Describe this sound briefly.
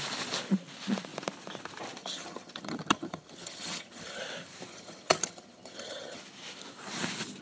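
Plastic shrink-wrap being slit with a folding knife and torn off a VHS tape: irregular crinkling and tearing, broken by many sharp crackles and clicks.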